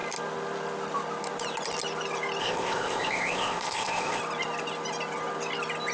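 Small metal repair tools, tweezers and precision screwdrivers, being set down and picked up on a plastic work tray: a few light clicks and taps, with the sharpest knock about four seconds in.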